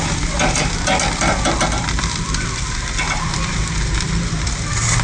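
Chicken sizzling over glowing charcoal on a barrel grill, with metal tongs clicking against the grate as pieces are moved during the first couple of seconds.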